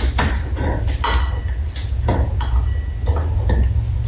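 Irregular light clicks and ticks, a couple a second, from handling: chandelier wires being worked by hand into the metal threaded nipple and chain, over a faint low steady hum.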